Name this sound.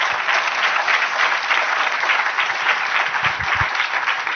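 audience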